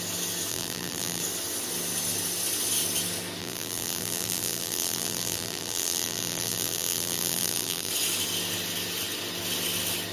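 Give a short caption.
Pegas fine-cut bandsaw running.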